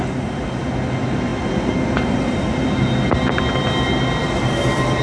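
Steady hum of a passenger train standing at the station, with two sharp clicks about halfway through.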